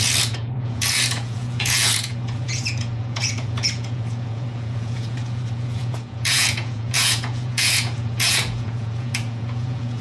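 Hand wrench working the nuts on a coil-spring front strut held in spring compressors: a series of short scraping metal strokes, roughly one a second with pauses, over a steady low hum.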